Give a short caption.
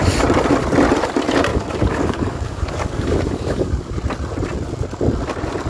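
Wind buffeting the microphone: a steady low rumble that swells and eases unevenly.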